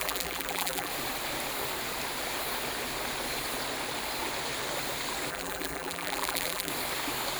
on an ancient bridge, stream, Binaural recordings, Sony PCM D100+ Soundman OKM II
12 September, 13:15